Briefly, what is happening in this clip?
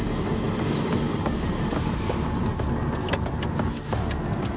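Toyota Prius driving slowly, heard from inside the cabin: a steady low road rumble.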